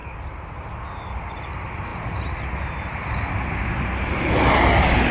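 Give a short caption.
Outdoor field ambience.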